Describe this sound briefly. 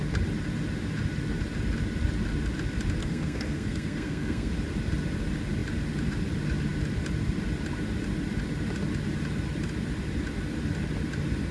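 Cabin noise of a Boeing 737-800 taxiing, its CFM56-7B engines at idle thrust.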